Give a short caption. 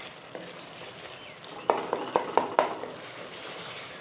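Tomato-and-spice masala sizzling as it fries in a metal karahi over a turned-up gas flame, stirred with a wooden spoon.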